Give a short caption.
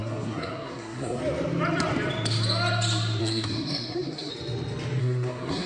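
Basketball game on a wooden sports-hall floor: the ball bouncing, sneakers squeaking and players calling out.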